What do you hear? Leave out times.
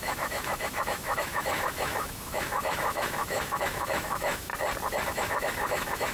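A knife scraping a ferrocerium (ferro) rod in quick, repeated short strokes, striking sparks onto tinder to light a fire.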